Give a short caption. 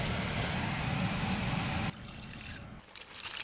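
Food sizzling in a hot frying pan while being stirred, in several short spliced clips.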